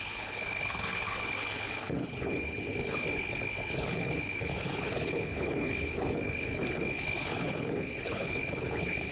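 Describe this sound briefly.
Electric hand mixer running steadily with a high whine, its beaters churning food in a glass bowl.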